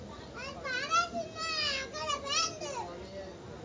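High-pitched children's voices calling out, from about half a second in until about three seconds in.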